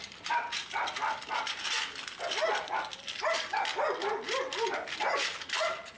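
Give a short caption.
Dobermann puppy eating dry kibble from a metal bowl: a run of sharp crunches and clinks of kibble against the bowl.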